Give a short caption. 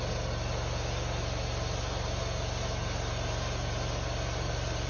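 Truck-mount hot-water extraction carpet cleaner running steadily, its wand spraying and sucking water from the carpet as it is drawn along. The sound is a constant machine hum with a rushing hiss of suction.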